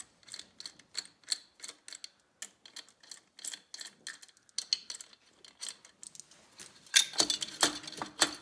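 Irregular light metal clicking and tapping as the cylinders of a Rotax 583 two-stroke snowmobile engine are rocked by hand, with several louder ringing metal clanks about three quarters of the way through. The cylinder is still stuck and won't lift off its studs.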